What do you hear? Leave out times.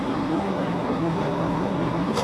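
DC TIG welding arc on a cast iron compressor head with nickel filler rod.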